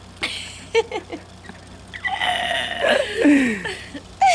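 A woman's wordless vocal sounds: short bursts, then a long sound about two seconds in that falls steadily in pitch.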